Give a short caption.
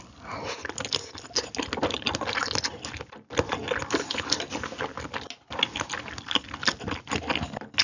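Close-miked eating sounds: wet chewing and biting with many sharp clicks, mixed with utensil scrapes.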